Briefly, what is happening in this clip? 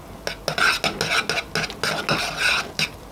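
A spoon stirring and scraping thick protein oats in a ceramic bowl.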